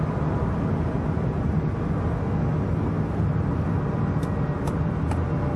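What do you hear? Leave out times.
Cabin noise of a Bugatti Veyron running flat out near its top speed: a steady mix of its quad-turbo W16 engine, wind and tyre noise that does not rise or fall.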